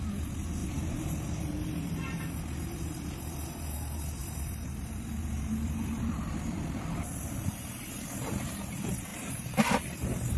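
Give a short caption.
Gas welding torch flame running steadily with a low rushing noise as aluminium filler rod is melted into an alloy wheel rim.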